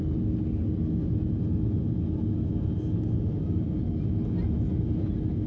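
Airliner cabin noise while taxiing onto the runway: a steady low rumble of the jet engines and airframe with one constant hum, holding even throughout.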